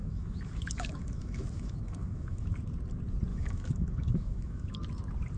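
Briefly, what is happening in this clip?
Sounds aboard a fishing kayak on the water: a steady low rumble with scattered short clicks and knocks.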